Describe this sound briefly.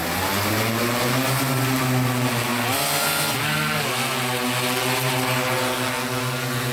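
Propellers of a multirotor crop-spraying drone whirring as it spins up and lifts off.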